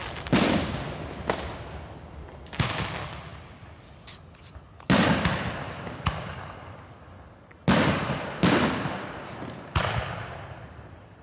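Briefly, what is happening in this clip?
Aerial fireworks shells bursting at close range.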